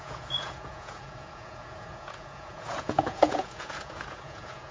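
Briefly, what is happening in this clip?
Small white cardboard box being slid open and handled.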